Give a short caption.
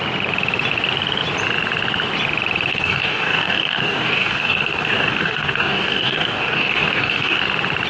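A chorus of frogs croaking.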